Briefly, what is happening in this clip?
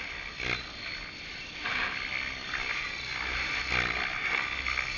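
Radio-controlled model helicopter in flight, its motor and rotor sound faint and rising and falling as it manoeuvres.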